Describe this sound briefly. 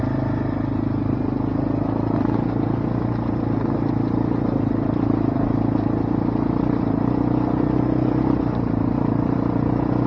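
Quad (ATV) engine running steadily at an even pitch while riding.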